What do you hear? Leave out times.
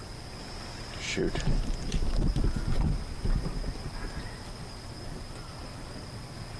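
A steady, thin high-pitched drone of night insects.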